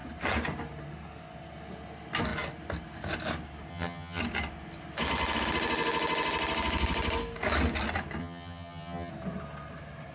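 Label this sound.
road planer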